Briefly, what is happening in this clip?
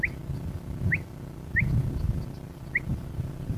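Short rising whistled chirps, about eight of them, several in quick pairs, over a few low thuds.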